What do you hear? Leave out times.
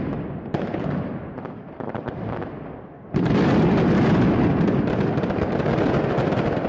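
Mascletà by Pirotecnia Vulcano: dense, unbroken strings of firecrackers (masclets) going off in a continuous rattle of bangs.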